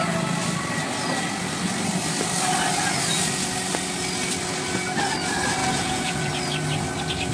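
Steady outdoor background hum with a bird's short falling chirp repeating about once a second.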